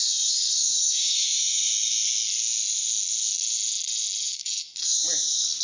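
A cicada buzzing loudly, a harsh high-pitched drone. It thickens for a few seconds, cuts out briefly about five seconds in, then starts again in stuttering bursts.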